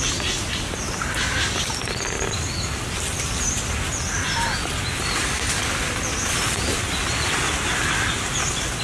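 Outdoor ambience: small birds chirping in short, high calls repeated throughout, over a steady low background hum, with a few faint clicks.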